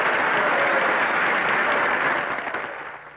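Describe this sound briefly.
A large banquet audience applauding steadily.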